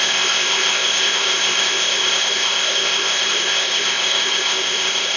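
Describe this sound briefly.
Kenmore Elite Ovation stand mixer's motor running steadily, its beater creaming butter with sugar being added.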